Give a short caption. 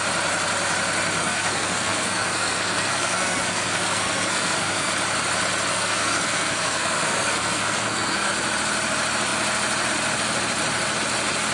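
Ford 3600 tractor's three-cylinder engine running steadily at full road speed, heard from the driver's seat as a constant hum over a steady hiss.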